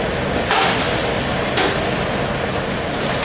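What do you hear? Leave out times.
Ice cubes clattering in several short bursts as they are scooped into a cup and tipped into a blender jar, over a steady background hiss.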